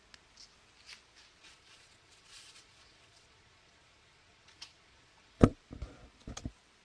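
Handling noise: a few faint clicks over quiet room tone, then a sharp thump about five seconds in, followed by several softer knocks and rustles.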